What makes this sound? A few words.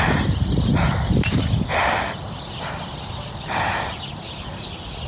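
golf club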